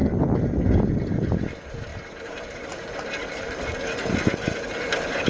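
A bicycle being ridden. At first, wind buffets the microphone as a loud low rumble. About one and a half seconds in this drops away, leaving a quieter fast rattling and ticking from the bicycle, with a few sharper clicks.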